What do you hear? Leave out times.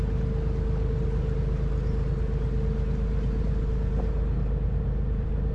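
Engine of a 10-metre tour boat running steadily, heard on board: a constant low hum with a steady mid-pitched drone over it.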